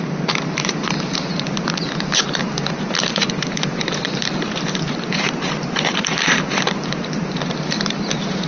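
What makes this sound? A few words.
plastic packet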